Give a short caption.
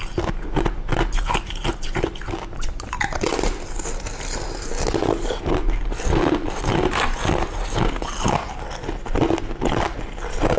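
Hard frozen yellow ice discs being bitten and chewed close to a clip-on microphone.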